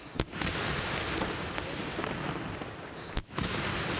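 Fireworks going off: two sharp bangs about three seconds apart over a continuous noisy rumble and crackle.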